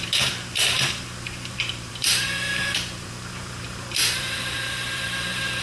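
Technics RS-M275 cassette deck's transport mechanism switching modes: a run of light clicks, a clunk about two seconds in with a short whir, then another clunk about three and a half seconds in and a steady faint whir of the reel drive. The transport is working again now that its slipping drive belt has been treated with a rosin anti-slip compound.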